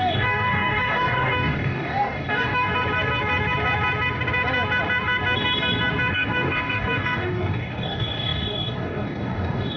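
A long, steady horn tone held at one pitch, broken off briefly after about two seconds and then sounded again for about five seconds, over voices.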